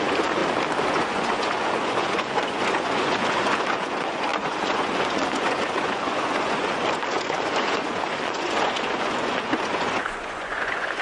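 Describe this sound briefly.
Plates of thin, newly formed lake ice breaking and stacking against the shore as wind and small waves push the floe in: a loud, continuous crackling and clinking made of countless small cracks and tinkles.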